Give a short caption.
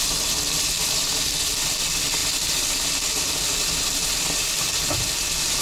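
Bacon and hot dogs sizzling on a portable grill: a steady hiss of frying fat.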